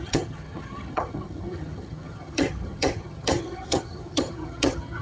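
Sharp knocking strikes: two single knocks, then a run of six in an even rhythm of about two a second.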